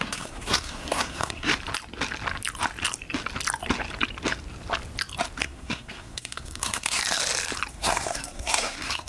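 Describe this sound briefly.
Close-up biting, crunching and chewing of a raspberry cream cheese pie with a crispy pastry crust: a steady run of dense crackles and crunches, with mouth sounds of chewing, continuing throughout.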